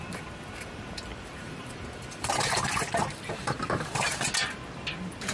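Small potatoes being set down one by one on a steel plate: a quiet stretch, then a run of light knocks and clatters on the metal from about two and a half seconds in, with a few more near the end.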